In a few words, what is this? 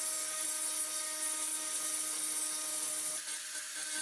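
rotary tool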